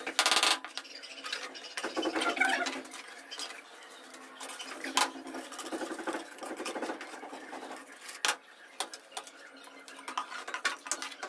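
Small steel trowels scraping and clinking against wet cement and the template board, with irregular scraping strokes and a few sharp metallic clinks.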